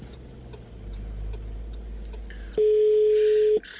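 Telephone ringback tone from a phone on loudspeaker: one steady, mid-pitched beep about a second long near the end, part of a ringing cycle of a beep every few seconds, meaning the called phone is ringing and has not been answered. A low rumble from the car cabin runs beneath it.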